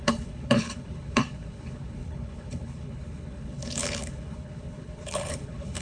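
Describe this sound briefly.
Kitchen knife tapping, scraping and clicking on a wooden cutting board in scattered strokes as fish is filleted, over a steady low hum.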